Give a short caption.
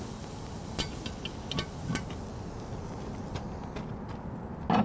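Scattered clinks and knocks of utensils against cookware and dishes.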